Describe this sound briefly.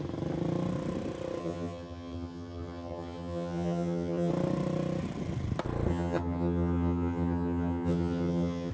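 Motorcycle engine running under load as the bike is ridden off-road, loud and steady.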